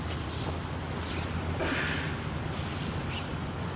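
Low steady hum with faint rustling of cotton practice uniforms and bare feet moving on a padded mat, and a soft thump about two seconds in.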